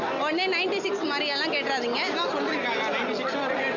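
A woman talking, with crowd chatter behind her.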